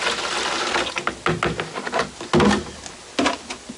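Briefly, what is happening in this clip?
Antifreeze, with rinsed-out liquid latex, poured from a plastic measuring cup into a plastic gallon jug.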